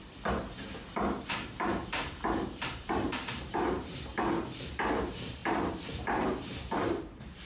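Rhythmic rubbing and rolling of a hand and a long thin wooden rolling pin (oklava) working yufka dough and flour on a glass tabletop, about two or three strokes a second.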